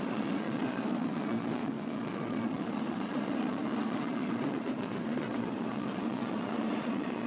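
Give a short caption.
Double-stack intermodal freight train cars rolling past: a loud, steady rumble of steel wheels on the rails.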